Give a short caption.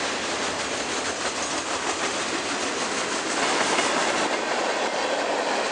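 A long freight train of tank cars, covered hoppers and boxcars rolling past close by.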